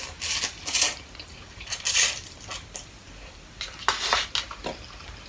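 Slurping instant spicy ramen noodles from a cup, about half a dozen short wet slurps and mouth noises, the loudest a little past the middle.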